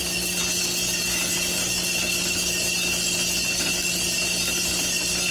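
Drum coffee sample roaster running mid-roast: a steady mechanical hum with a steady high whine above it.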